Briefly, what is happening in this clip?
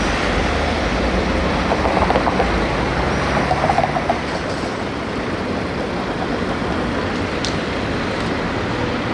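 Street traffic with a low-floor tram and road vehicles passing, a steady rumble with a few brief louder, higher-pitched moments.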